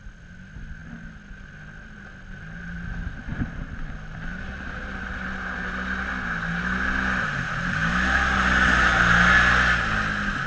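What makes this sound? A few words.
ATV engine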